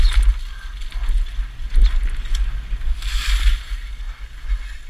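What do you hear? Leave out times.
Mountain bike descending a dirt forest trail: tyres rolling and skidding over the dirt, with the bike clicking and rattling over bumps, under heavy wind rumble on the helmet-camera microphone.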